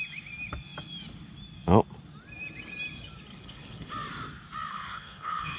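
Crow cawing three times in quick succession, harsh calls in the last two seconds, with smaller birds chirping faintly throughout.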